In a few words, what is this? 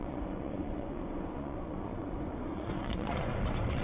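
car road noise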